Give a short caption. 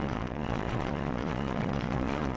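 A car driving along a forest road, heard from its dashcam inside the cabin: steady engine and tyre rumble with many small ticks and knocks scattered throughout.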